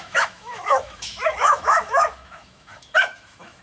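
Bully-breed dog barking in short, sharp barks: a couple at the start, a quick run of barks around the middle, and one more near the end.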